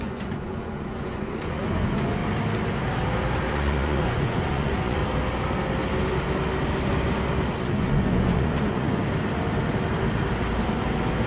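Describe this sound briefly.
Inside the passenger cabin of a 2008 Scania K230UB bus: its five-cylinder diesel engine pulling along the road, with steady road and body noise.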